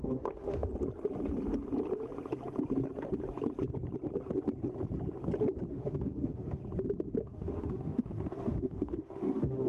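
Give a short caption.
Dog paddling in a swimming pool.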